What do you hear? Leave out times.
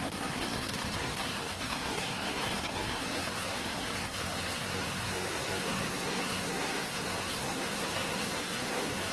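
Steady engine drone with a constant hum and hiss, typical of a helicopter heard from inside its cabin.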